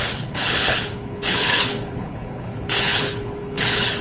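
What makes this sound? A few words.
RC car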